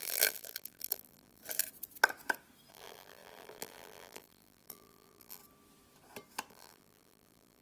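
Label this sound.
potato chips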